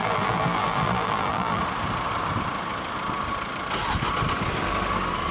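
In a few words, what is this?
level crossing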